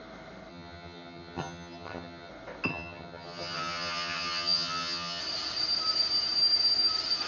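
Two sharp metallic clinks, then a steady high-pitched mechanical squeal sets in about three and a half seconds in and keeps going, louder than the clinks.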